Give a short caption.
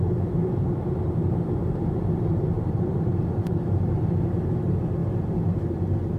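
Steady low rumble of a car's engine and tyres, heard from inside the cabin as the car crawls forward in slow traffic.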